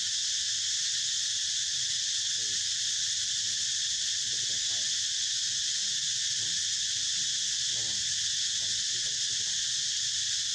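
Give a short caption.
Steady, unbroken high-pitched buzzing of an insect chorus, with faint short calls now and then underneath.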